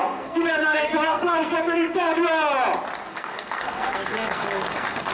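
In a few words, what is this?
speech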